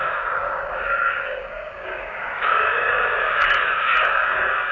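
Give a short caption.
Narrow-band, radio-like recording full of steady static hiss.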